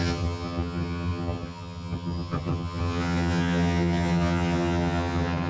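Car engine starting and running, with two sharp clicks about two and a half seconds in, then revving up as the car pulls away about three seconds in and growing quieter near the end.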